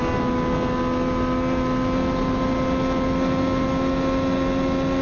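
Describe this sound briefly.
Yamaha MT-09's inline three-cylinder engine with a full exhaust, held at high revs under full throttle.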